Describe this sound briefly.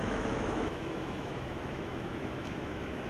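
Street traffic noise: a motor vehicle's engine running nearby, steady.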